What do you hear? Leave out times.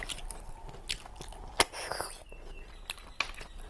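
Wet mouth sounds of eating snail curry by hand.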